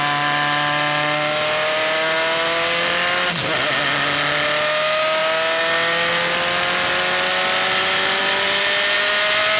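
Lancia LC1 race car's turbocharged four-cylinder engine of just under 1.5 litres, pulling hard under acceleration, its pitch rising steadily. The sound breaks briefly about three seconds in, then climbs again.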